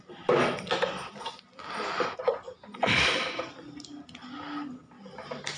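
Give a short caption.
End plate of a V-Guard 1 hp pump motor being fitted by hand onto the motor body: metal scraping and clunking.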